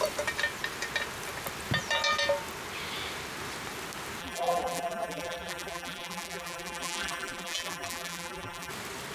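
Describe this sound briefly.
Metal clanks and clinks from a cast iron Dutch oven: the heavy lid is lifted off with a lid lifter and the wire bail handle knocks against the pot, in several short groups of ringing knocks over a steady background hiss.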